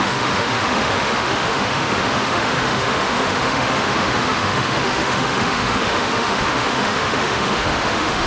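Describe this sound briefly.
Mountain stream rushing over a small cascade between boulders: a steady, even rush of water with no breaks.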